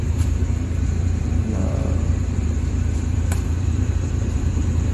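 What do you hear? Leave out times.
Suzuki Carry DA63T's three-cylinder engine idling steadily at about 1,100 rpm, heard from inside the cab, with a few faint clicks.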